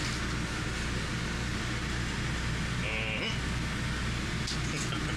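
Steady low mechanical hum of a tour bus interior, with a brief pitched sound about two and a half seconds in and a couple of faint clicks near the end.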